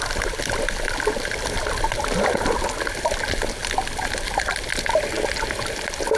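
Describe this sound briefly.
Water sloshing and gurgling around a GoPro Hero 3 Black held underwater, heard muffled through its waterproof housing, with scattered sharp clicks.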